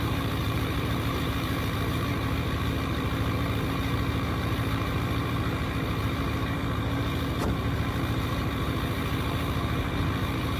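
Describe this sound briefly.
Ford 6.0-litre Powerstroke V8 turbo-diesel idling steadily, still cold after a cold start in sub-freezing weather, heard close to the tailpipe.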